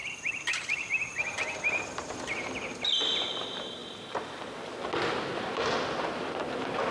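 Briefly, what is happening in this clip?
Basketball court ambience: balls bouncing in scattered sharp knocks, with high chirping squeaks, one a long pulsing trill, heard over a steady background.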